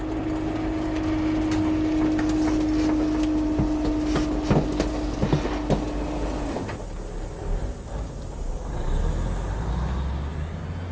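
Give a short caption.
Garbage truck running with a steady whine over its engine.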